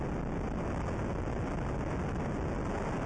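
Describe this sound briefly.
Piston engine and propeller of a high-wing light aircraft, droning steadily, heard loud inside the cabin with wind rush over the airframe.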